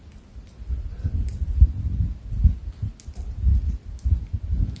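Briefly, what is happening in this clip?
Budgerigar cracking and husking seed from a person's palm.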